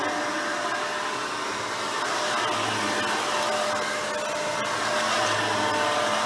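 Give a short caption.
Hoover Elite 350 upright vacuum running on carpet, its motor and seven-blade fan giving a steady whine over the rush of air, with the dual-row bristle brush roll beating the pile. The loudness rises and falls slightly as it is pushed back and forth.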